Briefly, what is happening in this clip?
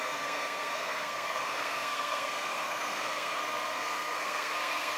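Handheld hair dryer running steadily, a rush of air over a steady motor whine, blowing wet acrylic pour paint across a canvas.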